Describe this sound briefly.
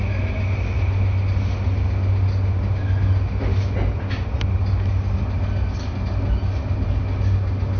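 JR Yamanote Line commuter train running along the track, heard from inside the train at the front.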